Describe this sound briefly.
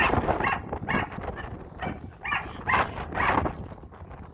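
Dog barking repeatedly in quick runs of short barks, with brief pauses between runs.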